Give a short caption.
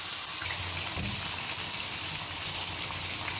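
Marinated pomfret fish shallow-frying in hot oil in a grill pan: a steady, loud sizzle.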